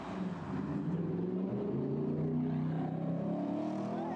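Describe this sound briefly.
A line of sports cars pulling away one after another, each engine revving up and climbing in pitch as it accelerates past.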